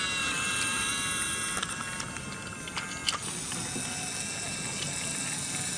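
Small battery motor of a toy BRIO locomotive running with a steady whine as it pulls wooden engines along wooden track. There is one sharp click a little over two and a half seconds in.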